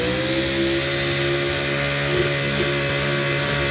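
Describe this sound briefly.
Pulling pickup truck's engine at full throttle dragging a weight-transfer sled.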